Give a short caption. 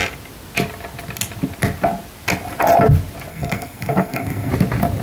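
K'nex plastic rods and connectors being handled and snapped together: irregular small clicks and rattles, with a few sharper snaps.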